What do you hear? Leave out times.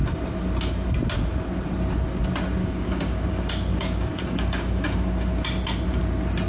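Come-along (hand ratchet winch) being cranked under load, stretching a bungee shock cord.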